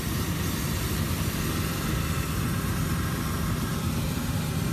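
Hot air balloon's twin propane burner firing in one long blast: a steady, loud roar that starts suddenly and lasts about five seconds. A small engine runs steadily underneath, typical of the gasoline inflator fan used to fill the envelope.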